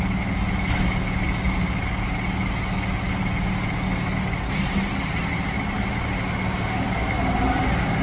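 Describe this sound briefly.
A 2019 E-One Cyclone X fire engine's diesel engine runs steadily.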